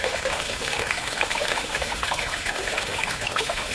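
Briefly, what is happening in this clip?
Aquarium water trickling steadily, a continuous dense fizz of small splashes.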